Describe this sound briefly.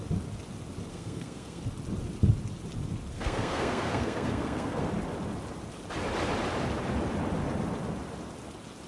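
Thunderstorm: heavy rain falling steadily with rolling thunder.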